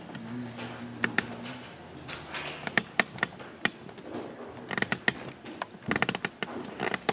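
Scattered light clicks and knocks of footsteps and handling as people move about, some bunched in quick runs around the middle and near the end. A faint low hum runs in the first couple of seconds.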